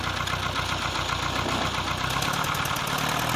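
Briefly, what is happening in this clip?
Ursus C-4011 tractor's four-cylinder diesel engine running steadily.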